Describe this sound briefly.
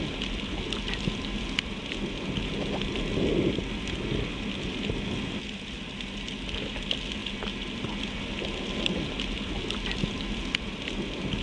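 Underwater reef ambience: a steady crackling hiss full of scattered sharp clicks.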